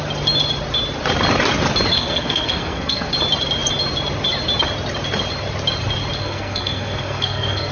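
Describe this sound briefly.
Wind chime ringing gently and repeatedly, a couple of high, clear tones shimmering on and off.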